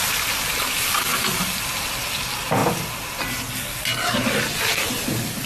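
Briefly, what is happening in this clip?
Meat and onions frying in a large metal pot, sizzling, with scattered knocks of a metal skimmer against the pot.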